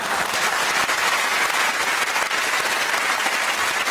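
Studio audience applauding: a dense, steady patter of many hands clapping at once.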